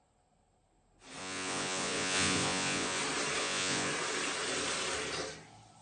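Water running hard from a tap, a steady rushing hiss that starts suddenly about a second in and dies away near the end.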